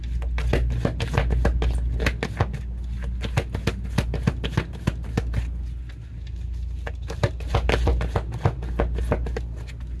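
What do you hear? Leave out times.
Tarot cards being shuffled by hand: dense runs of quick papery clicks in several bursts with short lulls between them.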